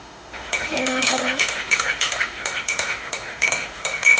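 Metal spoon stirring coffee in a mug, clinking against the sides about three times a second while the mug rings between strikes, mixing in sugar and creamer. The clinking starts about half a second in.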